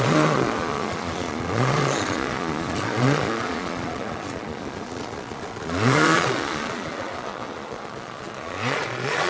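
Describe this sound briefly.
Snowmobile engine revved in short repeated bursts, the pitch rising and falling each time, as the rider works the crashed sled out of deep snow between trees.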